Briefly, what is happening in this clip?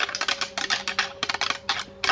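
Antlers clattering together in quick, irregular strikes: rattling.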